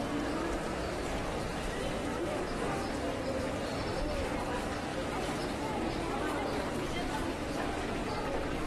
This recording is one of a series of recording mapping the changing soundscape of Saint-Denis (Recorded with the internal microphones of a Tascam DR-40).
Saint-Denis, France, 27 May